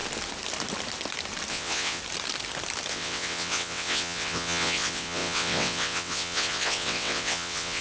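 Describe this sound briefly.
Steady rain falling through woodland onto leaves, a dense stream of close drops.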